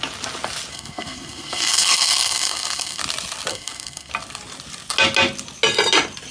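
Beef steak and onion frying in hot oil in a pan: a swell of sizzling about two seconds in, then a cooking utensil knocking and scraping against the pan a few times about five seconds in as the food is stirred, followed by steady sizzling.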